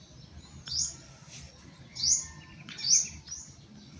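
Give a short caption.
A small bird chirping in the background: about six short, high chirps at irregular intervals.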